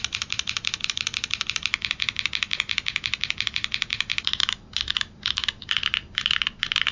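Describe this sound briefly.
QK75N mechanical keyboard with stock SWK Jieum V2 switches on a carbon fibre plate, keys clacking in a fast, dense run.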